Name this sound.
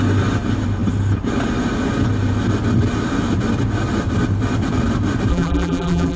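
hum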